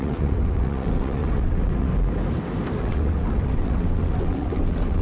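Steady low rumble of a trolling boat's engine under wind noise on the microphone and water rushing past the hull.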